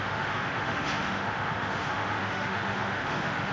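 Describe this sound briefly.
Small shunting locomotive working as it propels a carriage slowly into the shed, with a steady engine note.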